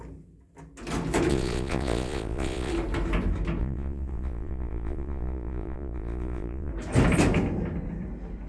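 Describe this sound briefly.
Ride inside a 1980s Končar traction lift car. A few faint clicks follow a floor-button press.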